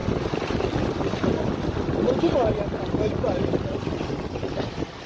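Wind rushing over the microphone of a camera held outside a moving car, with tyres hissing through slush and wet snow. The rush eases about five seconds in.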